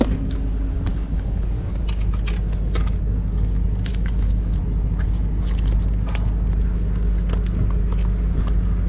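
A steady low engine hum, with scattered light clicks and taps over it.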